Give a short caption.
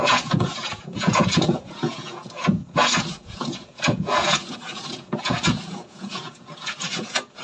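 Hand plane shaving the plywood edge of a cabinet, in repeated push strokes.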